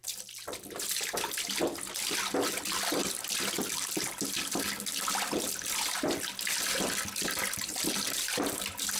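Water pouring in a stream and splashing. It starts about half a second in and builds up over the next second or so, then runs on unevenly.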